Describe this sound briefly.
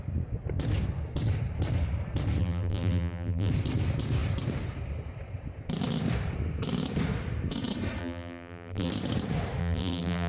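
Daytime fireworks: aerial shells bursting overhead in a rapid, dense barrage of loud bangs.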